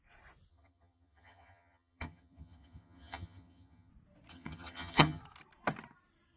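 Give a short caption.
Sharp plastic clicks and knocks as the plastic trim holders of a Mercedes-Benz W211 door panel are prised out with a screwdriver.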